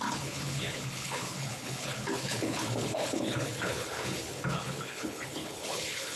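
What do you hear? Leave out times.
Chicken pieces in masala sizzling in an aluminium pot while a spatula stirs them, with irregular scrapes and knocks of the spatula against the pot.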